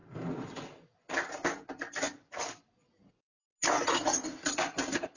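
Cutlery and dishes clinking and clattering as kitchen utensils are handled, in two runs of quick clinks, the second louder.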